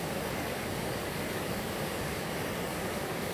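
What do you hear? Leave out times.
Mountain stream rushing over boulders in small rapids, a steady, even rushing of water.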